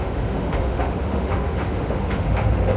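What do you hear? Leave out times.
Ambience of a large railway station hall: a steady low rumble of the hall and escalator.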